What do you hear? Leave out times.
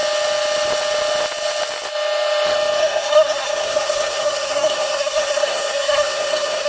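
An angle grinder spins down.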